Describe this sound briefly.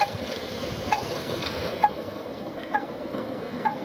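Ruston Hornsby single-cylinder diesel engine running slowly.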